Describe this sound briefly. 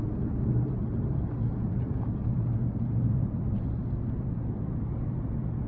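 Outdoor city ambience: a steady low rumble, with a few faint ticks.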